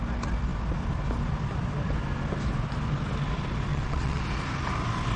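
Steady outdoor parking-lot ambience: a low rumble of distant road traffic, with a faint hiss that grows slightly near the end.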